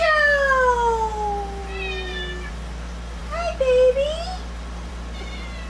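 A cat meowing: one long drawn-out meow sliding down in pitch, then a shorter meow about three and a half seconds in that dips and rises at the end.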